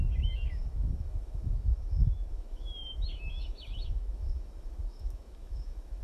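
Wind buffeting the microphone with a fluctuating low rumble. A songbird sings short phrases over it, a brief rising whistle followed by a quick run of notes, once near the start and again about three seconds in. A faint, evenly repeated high chirp runs on in the background.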